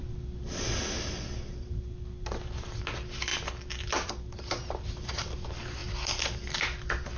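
A sheet of paper or card being handled and torn, giving a run of sharp, irregular crackles from about two seconds in. Before that comes a single breath, with a faint steady hum underneath throughout.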